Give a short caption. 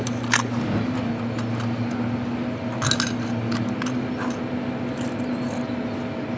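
Toy garbage truck play: light clicks and clinks from a First Gear front-loader model and its Curotto Can being worked by hand, with a small cart tipped into the can.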